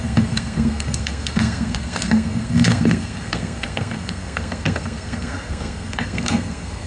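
Hard plastic parts of a Takara Masterpiece MP-36 Megatron transforming figure clicking and clacking irregularly, a few small clicks a second, as hands work at folding its pieces. The louder clatters come about three seconds in and near the end.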